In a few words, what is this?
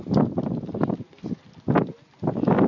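wind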